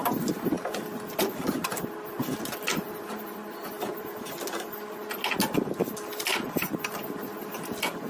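A handful of sharp snips and clicks from hand pliers cutting and working the wires of a vehicle wiring harness, with wire handling between them. The loudest snip comes about two-thirds of the way in.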